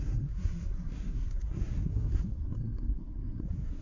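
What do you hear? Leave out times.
Steady low rumble on a handheld phone microphone as the person walks.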